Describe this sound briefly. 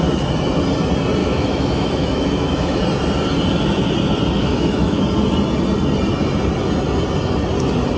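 Steady engine and air noise inside a jet airliner's cabin in flight.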